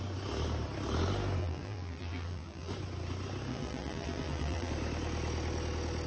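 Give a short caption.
Ford Ranger 2.5 WLAT four-cylinder turbo-diesel engine running on a test stand.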